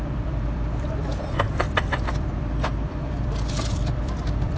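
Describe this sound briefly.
Steel bearing parts being scrubbed with steel wool in a basin of dirty cleaning liquid.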